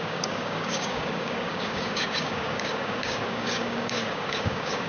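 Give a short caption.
Scattered light clicks and taps as thin white strips are handled and pressed together by hand to join a small frame, over a steady background hiss.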